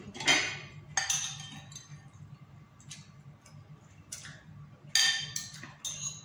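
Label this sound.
spoon and bowl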